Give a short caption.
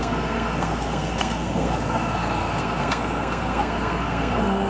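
Steady running noise of a Hankyu 9000 series electric train heard inside the passenger car: wheels on the rails and the motors at a steady speed, with no stops or breaks.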